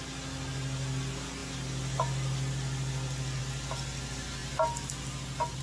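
Lawn mower engine running steadily as a low drone, with a few light knocks of a wooden spatula against the skillet, the sharpest a little past halfway.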